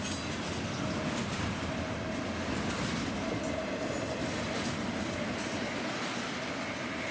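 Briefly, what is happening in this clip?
Double-stack intermodal freight train's well cars rolling past close by: a steady rumble and rattle of wheels on rail, with a thin steady squealing tone from the wheels over it.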